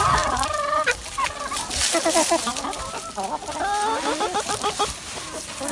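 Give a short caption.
A flock of free-range hens clucking.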